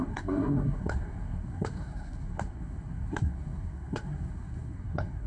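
Silicone pop-it fidget toy, its bubbles pressed in one at a time with a stick, giving sharp pops about every three-quarters of a second, seven in all.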